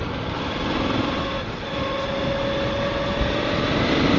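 Motorcycle engine running under way, with road and wind noise. It gets louder near the end as the bike picks up speed.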